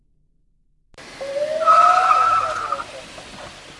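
Car tyres squealing as a car brakes to a stop: a sudden skid about a second in, with a rising squeal and then a held high screech that fades out after about a second and a half.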